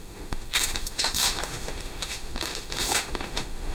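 A foil booster-pack wrapper crinkling and being torn open, a quick run of short, sharp rustles.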